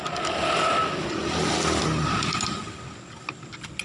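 A motor vehicle passing by, its sound swelling over the first second and fading away by about three seconds in. A few light metallic clicks come near the end as the gearbox gears are handled.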